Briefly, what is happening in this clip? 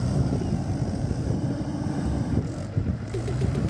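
Mahindra tractor's diesel engine running steadily.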